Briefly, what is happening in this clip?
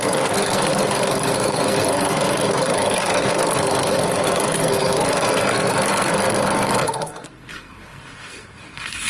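Drill press running steadily, its bit boring through the steel tang of a knife made from an old saw blade and into the wooden handle scale beneath.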